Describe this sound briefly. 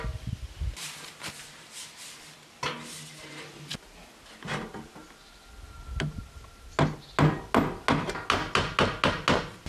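Sharp knocks and taps of hand-tool building work, coming in uneven runs.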